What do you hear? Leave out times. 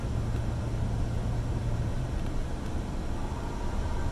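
City transit bus running at highway speed: a steady low engine drone over tyre and road noise.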